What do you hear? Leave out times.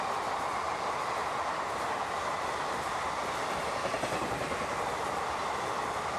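Express train hauled by a WAP-4 electric locomotive passing at high speed.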